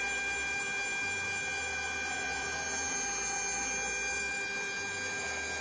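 3D printer running a print, its stepper motors giving a steady whine of several held tones over a low, shifting rumble.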